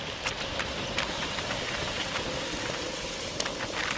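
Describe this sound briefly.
Riding a Specialized Crux cyclocross bicycle, recorded by a bike-mounted camera.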